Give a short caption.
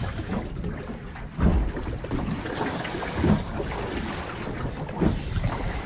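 Wind buffeting the microphone over water noise around a small boat at sea, with irregular knocks and thumps throughout.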